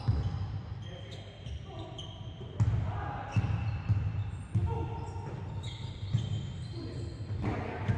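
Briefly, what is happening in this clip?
Basketball bouncing on a hardwood gym floor during play, with players' shouts echoing in a large indoor hall.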